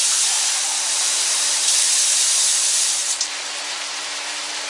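Pork rib tips in water and sauce sizzling and bubbling in a hot wok, a steady hiss as the liquid comes back to a boil. The hiss grows louder about two seconds in, then drops off suddenly a little after three seconds.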